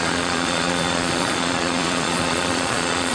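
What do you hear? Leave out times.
Steady industrial machine drone with a constant hum from a hot-coiling spring machine turning its mandrel as it winds a red-hot steel bar into a coil spring.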